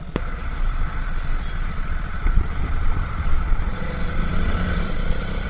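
Motorcycle riding in traffic: the engine running with a steady low rumble of wind and road noise on a bike-mounted camera.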